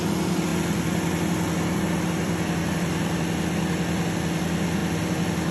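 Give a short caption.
Compact tractor engine running at a steady speed, a constant unchanging drone.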